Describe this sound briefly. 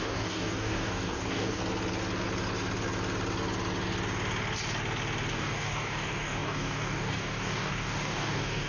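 Single-cylinder horizontal diesel engine running steadily, driving a hemp decorticator's drum.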